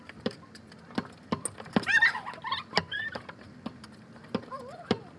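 Footsteps tapping close to a phone lying on the ground, irregular, with a few short high squeals about one and a half and two and a half seconds in.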